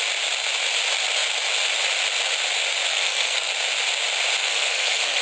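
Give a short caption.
Steady radio receiver hiss (static) from an amateur radio transceiver's speaker, with no voice coming through.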